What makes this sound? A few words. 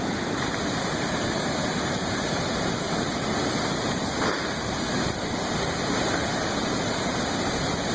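waterfall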